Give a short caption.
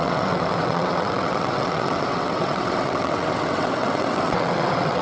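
1976 John Deere 450-C crawler bulldozer's engine running steadily as the machine pushes a load of rock and gravel with its blade. The sound shifts abruptly several times.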